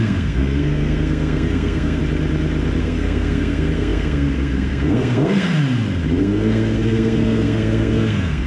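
Kawasaki ZX-10R inline-four sport-bike engine idling and being revved. It gives a quick blip near the start, then a sharp rev about five seconds in, and is held at raised revs for about two seconds before dropping back to idle.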